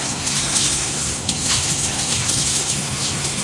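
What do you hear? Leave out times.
Steady hiss of falling water.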